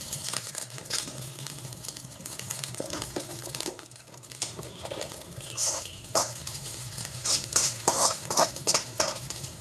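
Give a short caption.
Metal spatula scraping and knocking against a steel wok as fried rice is stirred and scooped out onto a plate, with the hot rice sizzling.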